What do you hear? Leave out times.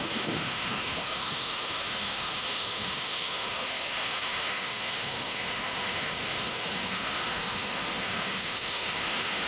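Steam locomotive 3526, a NSWGR 35 class, venting steam in a loud, steady hiss while it stands on the turntable.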